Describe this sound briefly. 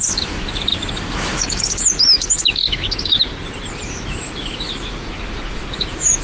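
A songbird singing two long, high, warbling phrases with a pause between them.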